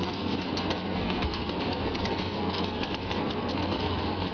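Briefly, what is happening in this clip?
A mass of fish thrashing and splashing in a packed net, over the steady low running hum of a boat's outboard motor.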